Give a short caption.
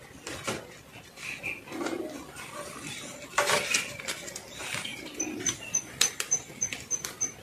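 Scattered clicks and taps of a small screwdriver and a plastic male plug handled by gloved hands while a wire is fastened to the plug's terminals.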